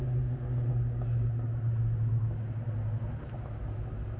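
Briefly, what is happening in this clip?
A motor vehicle driving past.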